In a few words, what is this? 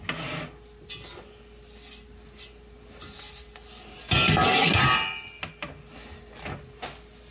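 cake pan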